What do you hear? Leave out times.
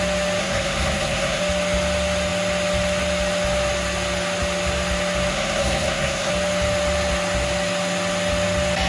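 Electric power tool motor running at a steady speed with a constant whine, used in sharpening a drill bit.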